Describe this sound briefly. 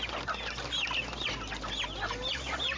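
A flock of chickens, upgraded native hens and Rhode Island Red crosses, clucking and calling together in many short, quick falling notes while they crowd to a trough to be fed.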